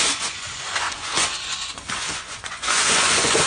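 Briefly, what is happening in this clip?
Plastic packaging and cardboard rustling and crinkling as parts are lifted out of a shipping box, with a few light knocks.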